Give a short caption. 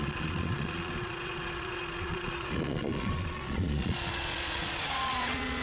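Electric motors of a Huina RC excavator whining as it swings its boom and digs with its bucket.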